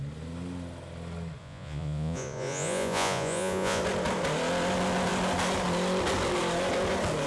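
Off-road 4x4 engines revving through deep mud, the pitch rising and falling. About one and a half seconds in it turns abruptly louder: a higher, held rev over the spray of wheels spinning in mud.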